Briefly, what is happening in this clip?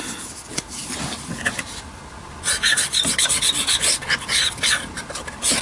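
A felt-tip permanent marker rubbed back and forth on a steel saw-blade blank, marking it out before drilling.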